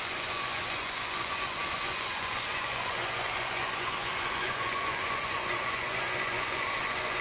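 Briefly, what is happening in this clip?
Chevrolet 454 big-block V8 running at a steady idle, with three short throttle blips where the revs rise and fall back.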